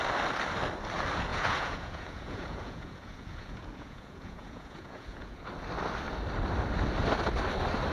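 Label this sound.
skis on snow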